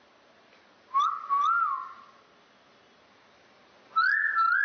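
Common hill myna giving two loud, clear whistles, one about a second in and another near the end, each rising and then bending up and down in pitch; the second is higher and louder.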